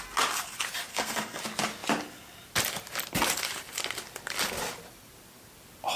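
Clear plastic bags and packaging of fishing lures crinkling and rustling as they are handled in a cardboard box, in a string of short crackles that stop about four and a half seconds in.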